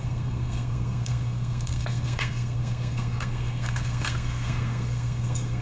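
Soft handling sounds of 1983 Donruss baseball cards and a plastic card holder: scattered light clicks and rustles, the sharpest a little under halfway through, as a card is slid into the holder. A steady low electrical hum sits underneath.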